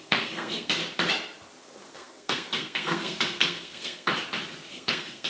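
Chalk writing on a blackboard: a quick run of short scratching strokes and taps, with a pause of about a second about one and a half seconds in.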